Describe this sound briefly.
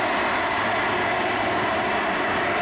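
Boeing 747-400 freighter's four turbofan engines running at taxi power: a steady, loud jet rush with a constant high-pitched whine on top.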